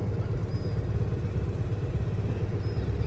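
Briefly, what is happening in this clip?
Motorbike engine idling steadily.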